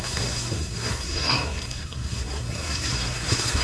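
Clothes on hangers being handled on a rack: fabric rustling and hangers shifting, over a steady low rumble.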